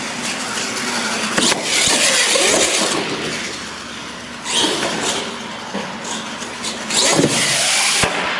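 Radio-controlled monster truck driving on a concrete floor: its motor whines, rising and falling in pitch as it speeds up and slows, over the tyres' rushing. A few sharp knocks as the truck hits the floor, one near the end as it tumbles.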